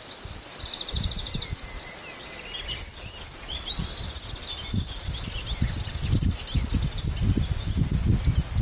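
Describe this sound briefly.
A continuous high-pitched chorus of songbirds trilling and chirping over steady insect chirping in scrubland.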